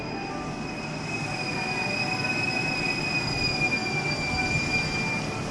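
Kintetsu electric train pulling in and braking to a stop, with a running rumble and a high, steady squeal that sinks slightly in pitch and fades out near the end as the train halts.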